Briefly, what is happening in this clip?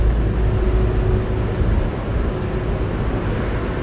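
Steady background noise of a train-station platform: a low rumble and even hiss, with a faint steady hum underneath.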